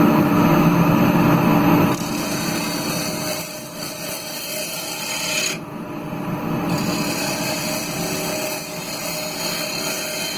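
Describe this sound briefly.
Wood lathe running while a gouge cuts the outside of a spinning ash bowl blank.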